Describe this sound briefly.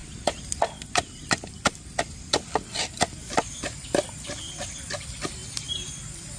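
Wooden pestle pounding in a wooden mortar.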